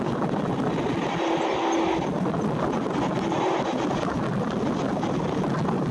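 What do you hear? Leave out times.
Boeing 777-300ER's GE90-115B turbofan engines at takeoff thrust as the jet lifts off and climbs away: a loud, steady, deep jet roar.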